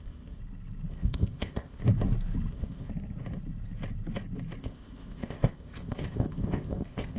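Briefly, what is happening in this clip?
Water slapping and splashing against the side of an inflatable boat as a hooked billfish is held alongside, over a steady low rumble of wind and sea.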